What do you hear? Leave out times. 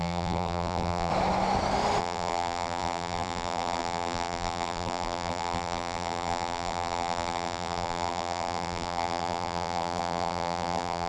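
Honda CBR600RR's inline-four engine running under way, with steady wind and road rush.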